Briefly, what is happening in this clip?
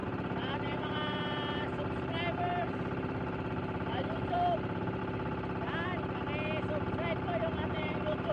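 Small fishing boat's engine running steadily with an even, rapid beat, and a man talking over it.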